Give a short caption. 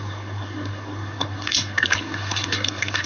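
Electric potter's wheel running with a steady low hum.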